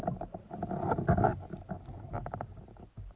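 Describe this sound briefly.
Muffled underwater rumble of water moving around a camera housing, with scattered small clicks and knocks as gloved hands handle a speargun's rubber band and muzzle.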